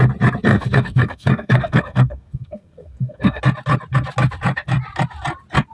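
Fabric scissors snipping through folded fabric, a quick run of short cuts about five or six a second, pausing for about a second midway, then cutting on.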